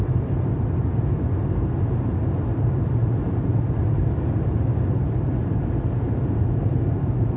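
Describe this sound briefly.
Steady low rumble of a car driving at road speed, heard from inside the cabin: road and engine noise with no change in pace.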